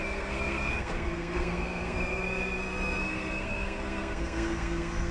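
Porsche 997.1 GT3 Cup's flat-six engine pulling hard under full acceleration, heard from inside the cockpit over wind and road noise. The engine note climbs steadily and breaks briefly about a second in and again about four seconds in.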